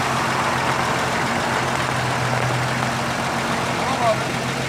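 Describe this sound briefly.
Off-road SUV engines idling in a line, a steady low hum, with a few scattered clicks and faint voices.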